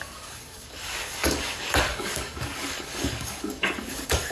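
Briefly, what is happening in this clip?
Warm coxinha dough being kneaded and beaten by hand on a countertop: irregular soft thumps and slaps as it is pressed out and folded over.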